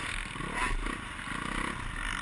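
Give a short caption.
Motocross dirt bike engine heard close up from the onboard camera, revving up and backing off over and over as the rider accelerates and shifts around the track, with clatter and rushing noise from the ride.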